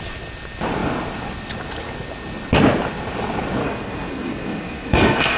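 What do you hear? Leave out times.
Three gunshots.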